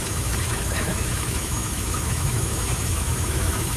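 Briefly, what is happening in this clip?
Kitchen tap running steadily into the sink, water filling a dish left to soak.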